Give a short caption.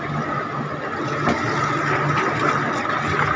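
Steady low mechanical hum of a fishing boat's machinery with water noise, and a few faint sharp clicks.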